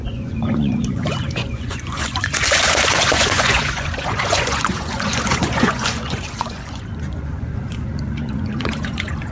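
A wet golden retriever moving through shallow water, with a loud burst of splashing and dripping about two and a half seconds in, then lighter sloshing.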